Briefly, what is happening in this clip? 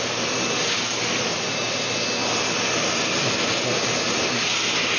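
Vacuum cleaner running steadily, its hose nozzle drawn over a cat's fur, with the airflow hiss briefly louder a few times.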